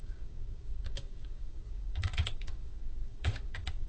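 Computer keyboard being typed on: single key clicks and short quick runs of keystrokes, over a low steady hum.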